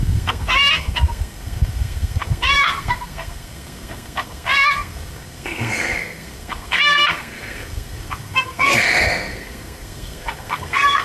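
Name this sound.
chicken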